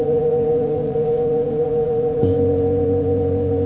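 Several Tibetan singing bowls ring together in a steady, layered hum. About two and a half seconds in, another bowl is struck softly with a felt mallet and adds a deeper tone that keeps ringing.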